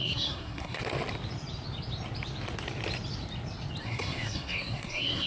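Birds chirping faintly over a steady low background hum, with a few short taps and rustles in dry grass and leaves as a cat paws at a caught mouse.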